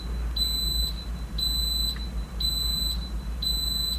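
Instant Pot electric pressure cooker beeping: a high-pitched single-tone beep repeating about once a second, four times.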